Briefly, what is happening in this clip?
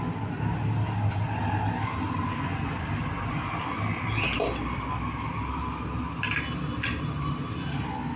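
Stainless-steel bowls clinking and scraping as they are handled and set down.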